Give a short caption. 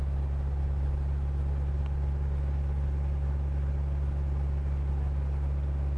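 Motorboat engine running steadily at cruising speed, a loud, unbroken low drone.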